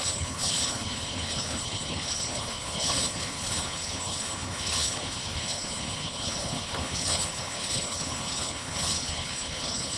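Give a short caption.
Meccano ping-pong ball roller running: a steady low hum from its motor-driven lifting mechanism.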